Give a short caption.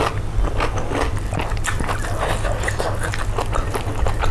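Close-miked chewing of mutton biryani: a steady run of small wet mouth clicks and smacks, with fingers working the rice on the plate, and a few louder sharp crunches standing out.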